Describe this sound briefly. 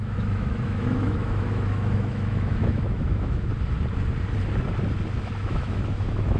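Evinrude 115 outboard motor running steadily as the boat trolls, with wind and water hiss over it.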